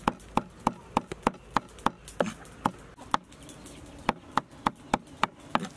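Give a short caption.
Cleaver chopping raw fish into a paste on a wooden chopping block.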